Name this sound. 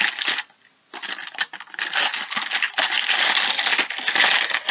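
rune charms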